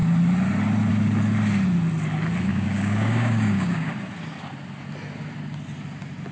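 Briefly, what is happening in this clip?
Engine of a lifted Jeep Grand Cherokee crawling over rock.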